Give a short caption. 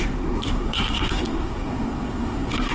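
Typing on a computer keyboard.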